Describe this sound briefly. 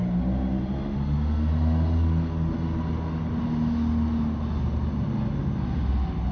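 Fiat 124 Spider rally car's twin-cam four-cylinder engine.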